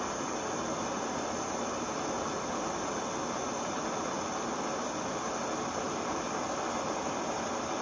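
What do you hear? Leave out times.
Gas torch burning with a steady hiss as it reheats a small mild-steel part coated in case-hardening compound.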